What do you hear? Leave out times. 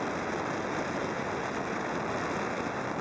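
Steady, even rushing noise of airflow and propeller from a camera mounted on a radio-controlled model plane in flight, with no change in pitch.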